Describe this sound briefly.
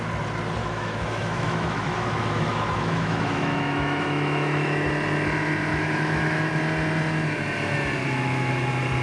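Four-stroke outboard motor running a boat at speed, heard close by at the stern, with its steady engine note over water and wind noise.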